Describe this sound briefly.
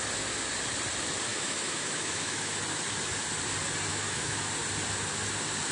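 Waterfall cascading down a steep rock face, a steady, loud rush of water.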